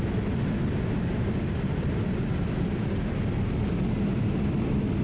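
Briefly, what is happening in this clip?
Steady cabin noise of a Boeing 787-9 in cruise, heard from an economy seat inside the cabin: a constant low rush of airflow and engine noise with no change in level.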